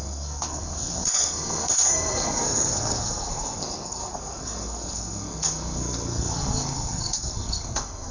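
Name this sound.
rooster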